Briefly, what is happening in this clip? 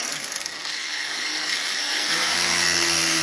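Cordless angle grinder with a thin cutting disc cutting through a rusty steel van sill packed with body filler.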